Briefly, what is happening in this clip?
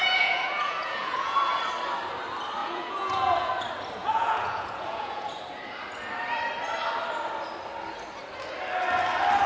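Indoor basketball game: many indistinct voices from the crowd and players echoing in a gym, with a basketball dribbling on the hardwood court now and then.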